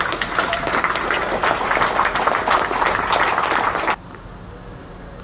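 Small group of spectators clapping at the end of a tennis point, stopping abruptly about three and a half seconds in.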